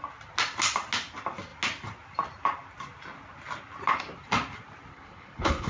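Beagle chewing and knocking an empty plastic Coke bottle about on a tiled floor: irregular crackles and clatters of the plastic, with a few dull thumps near the end.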